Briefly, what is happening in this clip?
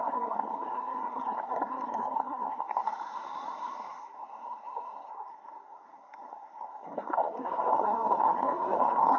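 Scuba diver breathing through a regulator underwater.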